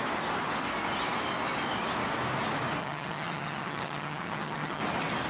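Steady outdoor background hum, mostly distant road traffic, with a few faint bird chirps near the end.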